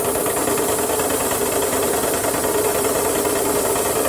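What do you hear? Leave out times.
Aster live-steam model of a DB class 001 steam locomotive running: a steady hiss of steam with its running gear rattling.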